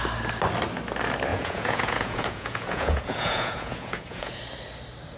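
A person breathes and their clothes rustle as they are helped to sit down on a bed. There is a sharp click about half a second in and a soft thump about three seconds in, as she settles onto the bed.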